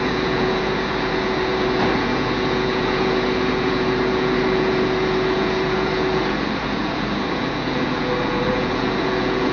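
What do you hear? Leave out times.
Engine and hydraulics of an Atlas truck-mounted crane running steadily as it lifts a pallet of concrete blocks with a block grab.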